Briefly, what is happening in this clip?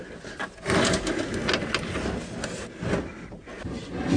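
A heater box being dragged out from under a 1966 Mustang's dash, its heater tubes pulled back through the firewall: irregular scraping, rustling and knocking of the housing against the dash and carpet.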